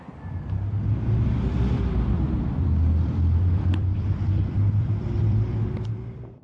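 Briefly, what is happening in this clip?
A motor vehicle's engine running close by.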